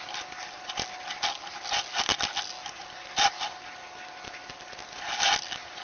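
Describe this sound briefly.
Paint brush working thickened silicone rubber over a mould: faint, irregular scraping and dabbing strokes, some louder than others.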